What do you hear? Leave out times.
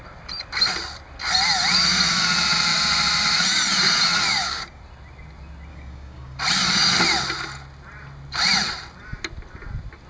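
DeWalt drill driving a self-tapping screw into the metal casing of a small-engine crankshaft oil seal.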